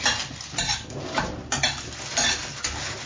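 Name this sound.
spatula stirring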